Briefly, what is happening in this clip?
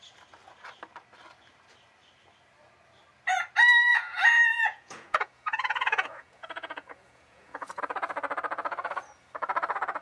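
Chickens calling: a string of loud calls, some clear and pitched and some harsh, with a short pause between each.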